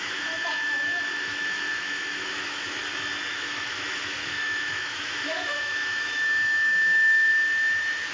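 Electric air pump running steadily while inflating a vinyl inflatable pool: a constant high whine over a rush of air, a little louder in the second half.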